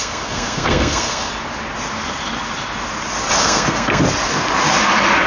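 Two solid thuds of an Audi Q5's doors being shut, about three seconds apart; the second comes just after a light click.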